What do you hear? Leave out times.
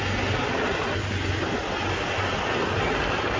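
ATV engine running at a steady cruising speed, with rumble and wind noise from riding along.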